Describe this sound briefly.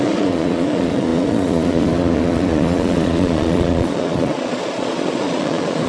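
Kenworth water truck's diesel engine running as the truck drives, with the hiss of water spraying from its front spray bar.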